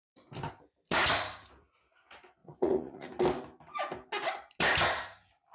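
Pneumatic 16-gauge finish nailer firing nails into baseboard trim several times, each a sudden sharp shot, with smaller knocks between them.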